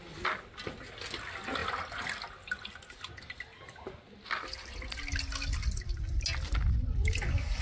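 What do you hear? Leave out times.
Water dripping and splashing in a metal pot as hands stir and scoop small wild pistachio fruits to wash them.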